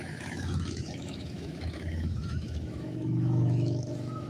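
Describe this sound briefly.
A procession of large touring motorcycles and trikes riding past one after another. Their engine rumble is steady.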